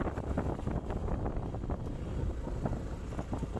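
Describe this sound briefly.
Vehicle engine and road noise from a moving vehicle on a hill road: a steady low rumble with rough, fluctuating noise on top, and wind buffeting the microphone.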